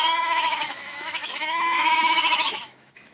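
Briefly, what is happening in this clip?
A large herd of goats bleating, many calls overlapping almost without pause.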